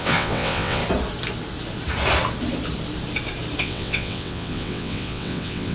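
Eating sounds close to the microphone: a few bursts of chewing and mouth noise, with several light clicks of cutlery against a plate about halfway through.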